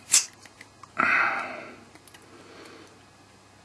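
Gas can filling a gas blowback airsoft pistol magazine through its fill valve: a short sharp spurt about a third of a second in, then a hiss of about a second starting a little after a second in and fading away, with a few faint clicks after it.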